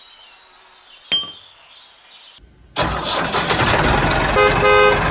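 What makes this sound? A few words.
tractor engine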